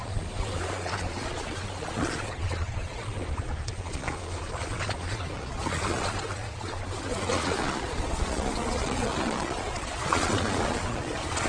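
Small wind-driven waves lapping at a lake's rocky shore, a steady wash of water with wind rumbling on the microphone.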